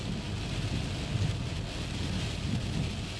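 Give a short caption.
Heavy rain falling on a moving car's windscreen and body, heard from inside the cabin, with a steady low rumble of the car on the wet road beneath it. The hiss of the downpour holds steady without a break.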